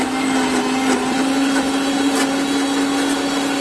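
Electric mixer-grinder motor running steadily, blending toasted sesame seeds with oil and salt into tahini paste; its hum creeps slightly higher in pitch.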